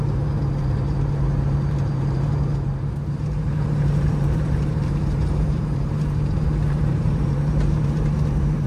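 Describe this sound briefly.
Peterbilt 379 semi truck's diesel engine droning steadily, heard from inside the cab at highway speed.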